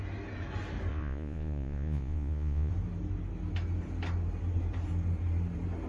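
KONE ProSpace machine-room-less traction elevator car travelling upward, heard from inside the cab. It sets off and runs with a steady low rumble and hum. Two short clicks come about three and a half seconds in.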